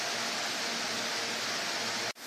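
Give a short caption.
Food-processing line machinery on a factory floor: a steady rushing noise with a low motor hum.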